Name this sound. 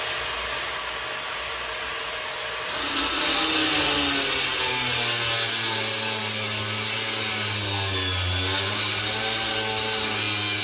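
angle grinder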